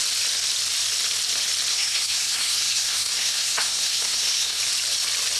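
Thin slices of pork liver frying in hot oil in a non-stick pan, the second side searing after being turned over: a steady, even sizzle.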